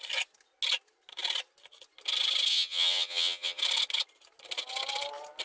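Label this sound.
hand file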